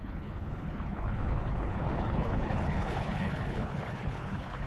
Sound effects > Vehicles
A bus passes by
bus, bus-stop, Passing